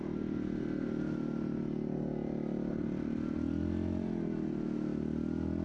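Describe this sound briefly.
Yamaha Grizzly ATV's single-cylinder engine running while riding, its pitch rising and falling over and over as the throttle comes on and off.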